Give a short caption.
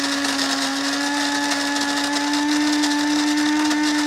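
Cuisinart Supreme Grind automatic burr mill grinding whole coffee beans: a steady electric motor whine over the hiss of beans being ground, its pitch creeping slowly upward.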